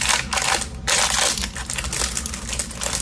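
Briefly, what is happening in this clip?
Plastic wrapping crinkling and rustling in irregular bursts as a box of baseball cards is ripped open.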